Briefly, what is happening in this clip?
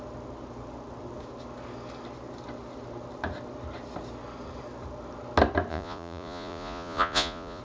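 A stirring utensil knocking against plastic jugs of soap batter: a few separate knocks.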